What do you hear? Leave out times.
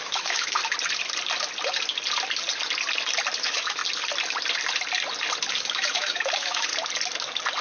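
Water trickling and splashing steadily into a garden fish pond, a continuous fine crackle of splashes with no change in level.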